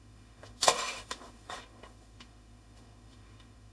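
A plastic rice paddle scoops cooked rice, giving one sharp clatter against the pot a little under a second in, then a few lighter taps, over a steady low hum.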